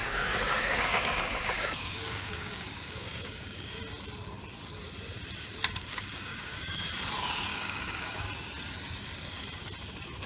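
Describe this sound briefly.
Small electric RC car (WLtoys K989 chassis) running on asphalt.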